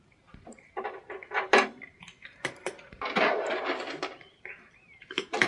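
Cats eating dry treats off a plastic scale: faint, irregular clicks and crunches, with two longer bursts of crunching about halfway through and near the end.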